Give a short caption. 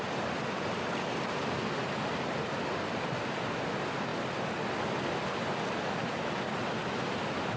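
Steady rushing of a shallow river flowing over rocks, with a few brief faint taps.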